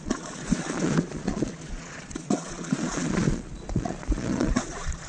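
Close rustling and crackling right at the microphone, with many scattered sharp clicks coming and going unevenly.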